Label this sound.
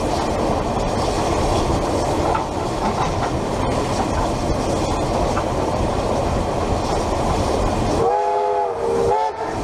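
train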